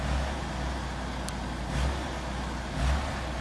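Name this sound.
truck engine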